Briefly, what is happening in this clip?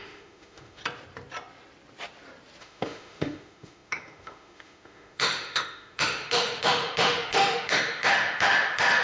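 Hammer rapidly striking a steel punch against a rusted Dana 44 front axle steering knuckle, with ringing metal clanks in five runs of quick blows separated by short pauses. The blows are driving at a stuck part of the knuckle.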